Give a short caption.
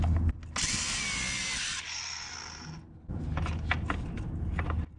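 Power cutting tool biting through a metal line or rod on a small-block V8 in three short runs.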